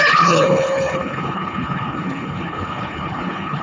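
A loud, high-pitched wavering cry that fades out about a second in, over a faint steady high whine.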